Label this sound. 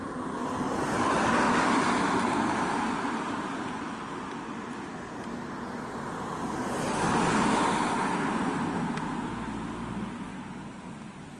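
car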